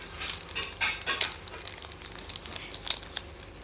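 Plastic candy-bar wrapper of a Twix being handled and torn open, crinkling in short, irregular crackles, the sharpest about one and a half seconds in.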